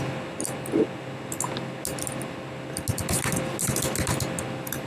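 Typing on a computer keyboard: scattered single keystrokes, then a quick run of keys about three seconds in.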